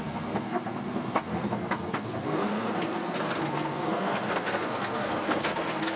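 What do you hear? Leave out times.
Lancia Delta HF Integrale 16v's turbocharged four-cylinder engine pulling away and accelerating hard through the gears, revs climbing and dropping again and again, heard from inside the cabin. Gravel rattles and clatters against the car's underside, and the turbo is making only 1.1 bar of boost.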